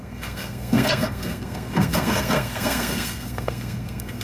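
Scuffing and rubbing as a hand grips and turns a spin-on oil filter, which is loose enough to come off by hand. There are a few soft knocks, a sharp click near the end, and a faint steady hum underneath.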